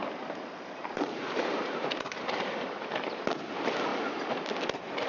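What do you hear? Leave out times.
Fireworks display.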